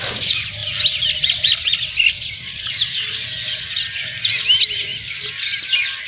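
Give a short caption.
Many small birds chirping and twittering in dense, overlapping calls, over a steady low hum.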